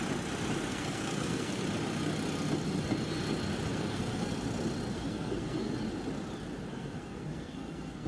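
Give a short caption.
Class 156 Sprinter diesel multiple unit moving off.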